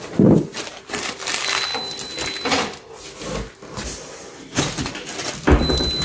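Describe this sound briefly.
Cardboard box and packing material rustling and scraping as a metal chair frame with foam-padded legs is handled and lifted out, with a few sharp knocks along the way.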